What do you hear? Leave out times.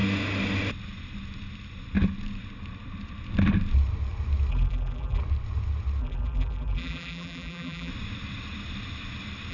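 A Subaru Outback driving on gravel forest roads, heard from cameras mounted outside the car: a loud, steady rumble of tyres on gravel and road noise.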